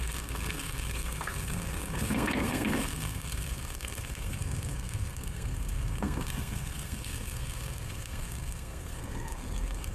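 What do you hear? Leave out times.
Water just poured into a hot frying pan of sautéed onions and meat, sizzling steadily.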